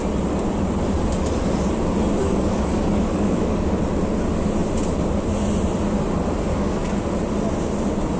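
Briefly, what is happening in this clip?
Steady engine drone and road noise inside a Mercedes-Benz intercity coach cruising at highway speed, with a constant low hum under it.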